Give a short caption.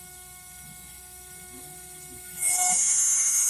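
CNC mill cutting a 3/4-inch-thick, 12-inch metal disk with an end mill under coolant.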